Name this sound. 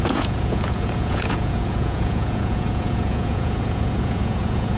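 car engine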